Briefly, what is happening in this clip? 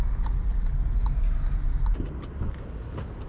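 Steady low rumble inside a moving Volkswagen's cabin, with faint small ticks at a regular pace.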